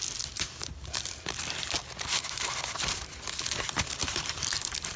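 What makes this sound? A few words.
shrink wrap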